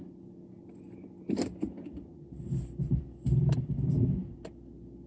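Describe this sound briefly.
Low, steady engine hum heard from inside a car's cabin as it pulls away, with a few sharp clicks and rattles.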